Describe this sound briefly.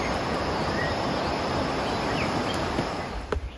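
Steady outdoor ambience: an even rushing hiss with a faint high insect drone and a few faint chirps.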